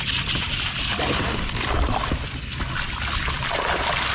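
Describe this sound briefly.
Water splashing as a hooked bass fights at the surface while it is reeled to the kayak.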